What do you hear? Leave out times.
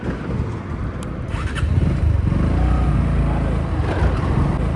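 Motorcycle being ridden on a road.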